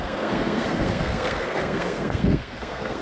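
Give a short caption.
Sea waves washing against a rocky shore, rising and falling in surges, with wind buffeting the microphone.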